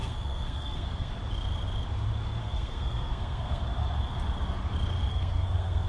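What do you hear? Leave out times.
Steady high-pitched insect trill over a low background hum.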